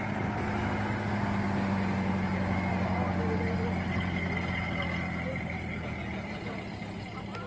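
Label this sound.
car engine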